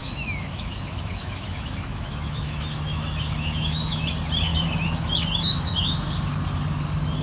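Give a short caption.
Many small birds chirping and singing in quick, varied phrases throughout, over a steady low hum.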